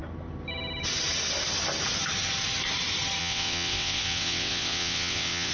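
Loud, steady hiss of compressed air venting from the lorry's air system, starting suddenly about half a second in.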